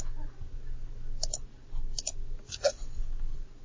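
Computer mouse button clicking: four quick clicks spread over a few seconds, most heard as a close double tick of press and release.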